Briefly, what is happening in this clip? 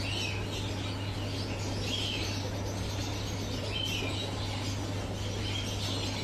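Small birds chirping and twittering without pause, many short high chirps overlapping, with a few louder chirps standing out. A steady low hum runs underneath.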